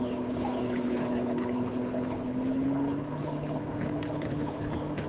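Bow-mounted electric trolling motor on a bass boat running with a steady hum that steps up slightly in pitch about three seconds in, over wind and lapping water.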